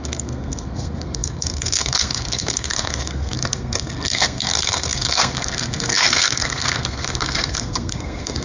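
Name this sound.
foil wrapper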